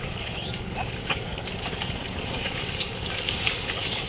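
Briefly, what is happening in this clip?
Bullocks' hooves and a plough squelching and splashing through flooded paddy mud, under steady wind rumble on the microphone.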